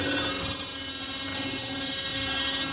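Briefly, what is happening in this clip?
The spindle of a four-axis CNC router runs at speed as its tool cuts into a block: a steady machine whine with several tones over a hiss of cutting.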